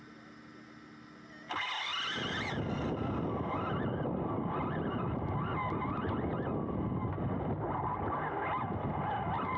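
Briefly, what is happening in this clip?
Onboard sound of a 2wd electric RC buggy.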